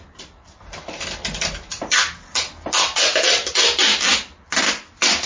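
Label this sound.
adhesive tape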